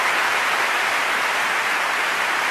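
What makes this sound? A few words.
applause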